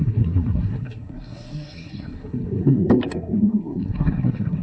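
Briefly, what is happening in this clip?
Scuba diver breathing underwater through a regulator.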